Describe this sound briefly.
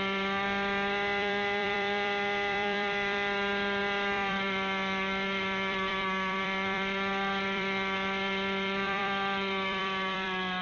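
JBA 46 two-stroke glow engine for an RC model airplane running on a test stand during break-in.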